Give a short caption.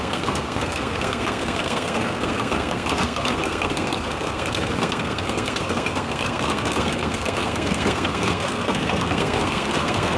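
Heavy rain mixed with hail pelting a corrugated roof: a dense, steady clatter of countless small impacts.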